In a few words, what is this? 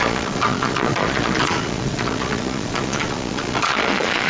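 door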